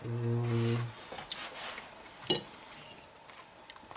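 A man's steady closed-mouth "mmm" hum while eating, lasting about a second. Then two sharp clicks, about a second and a half apart, of a spoon knocking against a black plastic microwave-meal tray as rice is scooped from it.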